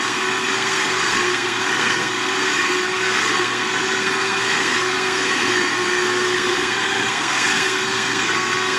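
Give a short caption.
Vacuum cleaner running steadily: a constant motor whine whose pitch wavers slightly, over a steady hiss of rushing air.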